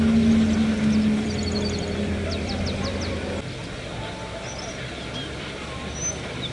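Small birds chirping in short rapid trills over a steady low hum. The hum drops away sharply about three and a half seconds in, leaving the birdsong.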